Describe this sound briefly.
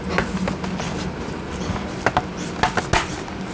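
The metal bottom cover of a Dell Inspiron laptop being fitted back onto the chassis and pressed into place.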